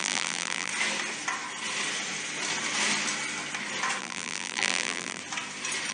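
Automatic hook attachment welding machine running: a continuous, dense metallic clinking and rattling of wire hooks moving through its feeder and track, over a steady machine hum.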